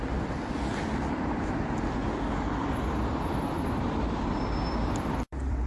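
Steady hum of town road traffic from the streets below, with no single vehicle standing out. It breaks off for a moment near the end.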